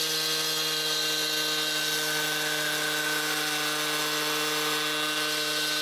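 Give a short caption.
Gas-powered handheld cut-off saw running.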